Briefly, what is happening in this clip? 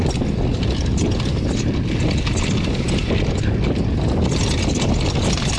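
Mountain bike descending a rough dirt trail at speed: a steady rumble of wind on the camera microphone with tyre noise on dirt, broken by rapid clatter and knocks from the bike rattling over bumps.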